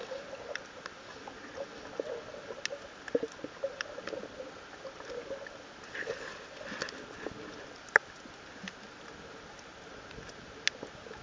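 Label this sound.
water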